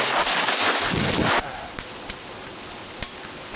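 A loud, even hiss-like noise that cuts off suddenly about one and a half seconds in, leaving a quiet background broken by two sharp clicks.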